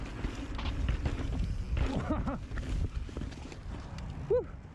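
Mountain bike riding down a steep rock roll: tyres scrabbling over the rock, the bike knocking and rattling. Short shouts come about one and a half seconds in, and a sharp loud yelp near the end.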